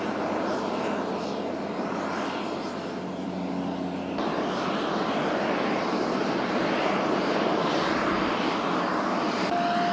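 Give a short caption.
Steady jet aircraft engine noise.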